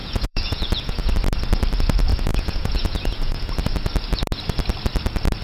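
Steady outdoor hiss and low rumble with frequent crackling clicks, briefly cutting out near the start, with a few faint, short bird chirps.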